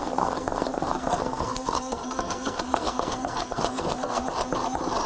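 Stick blender running in a glass bowl, its motor steady with a fast, even churning rhythm as it grinds chocolate cookies and evaporated milk into a smooth cake batter.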